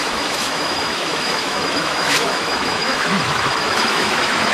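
Mountain bike riding along a trail: a steady rush of wind on the microphone mixed with tyre noise, with a single click about two seconds in and a thin, steady high tone underneath.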